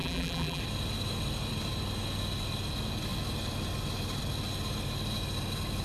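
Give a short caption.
The 23-year-old American full-size van's engine running with a steady shara-shara (gara-gara) rattle, which the owner, listening through a screwdriver used as a stethoscope, puts down to a failing water pump.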